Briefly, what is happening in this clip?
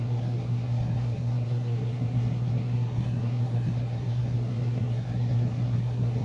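A steady low hum from a running machine, holding one pitch without change.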